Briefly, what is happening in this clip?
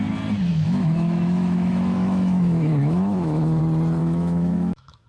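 Rally cars at full throttle on a gravel stage, each engine climbing in pitch and dropping back at every gear change as it passes.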